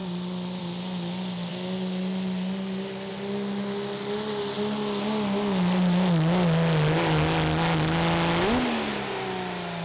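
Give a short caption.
Turbocharged diesel pulling truck's engine held at high revs under heavy load.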